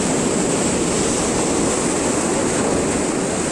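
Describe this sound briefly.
Sea surf.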